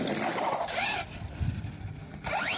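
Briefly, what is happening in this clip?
Brushless electric motor of a DHK Zombie 8E 4WD RC truggy whining and rising in pitch in several hard bursts of acceleration, with tyre noise on concrete and a few sharp knocks.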